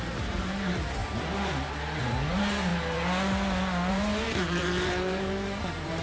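Citroën C3 rally car's engine revving hard through a corner. Its pitch dips and climbs several times as the driver lifts off and gets back on the throttle, then drops near the end.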